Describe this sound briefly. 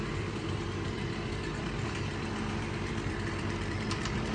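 A motor running steadily, a low hum at an even pitch.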